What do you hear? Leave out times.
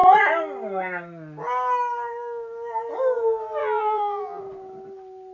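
Husky-type dog howling: a series of long howls, each sliding slowly down in pitch, with short breaks between them.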